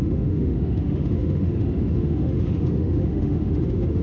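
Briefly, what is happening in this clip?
Steady cabin noise of a jet airliner in flight, heard from a window seat over the wing: an even, dense low rumble of engines and airflow.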